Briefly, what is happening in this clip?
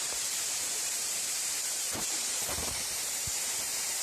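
Steady rushing hiss of a tall waterfall plunging into its pool, heard up close from behind the falling water.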